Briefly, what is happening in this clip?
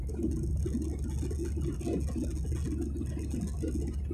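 Cabin noise of a jet airliner in its climb: a steady deep rumble of engines and airflow, slowly getting a little quieter over the span.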